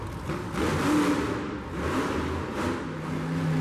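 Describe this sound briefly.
Monster truck engines revving hard in repeated surges that rise and fall.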